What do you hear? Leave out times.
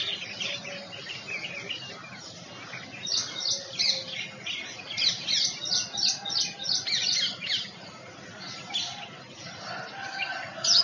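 Small birds chirping: runs of rapid, short high chirps that come and go.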